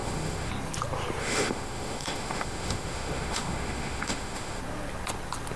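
A person eating chicken with his fingers close to a clip-on microphone: chewing and scattered sharp little clicks, the loudest about two seconds in, over a steady low hum.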